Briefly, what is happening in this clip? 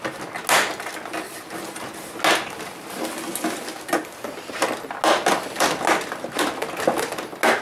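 Plastic front bezel of an ASUS G71G laptop screen being pried off by hand: irregular sharp clicks and snaps as its clips let go, with knocks of the display assembly being handled on the work mat.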